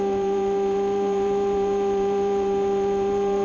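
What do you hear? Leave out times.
Electric pusher motor and propeller of an AR Wing flying wing, heard from the onboard camera, giving a steady buzzing drone at constant cruise throttle over a low rush of air.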